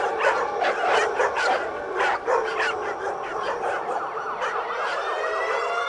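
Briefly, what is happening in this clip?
Many layered held tones that sweep up and down in pitch, siren-like.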